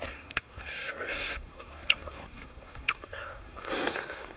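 A person biting into and chewing roast duck close to the microphone: scattered short mouth clicks, with a longer stretch of tearing and chewing about a second in and again about four seconds in.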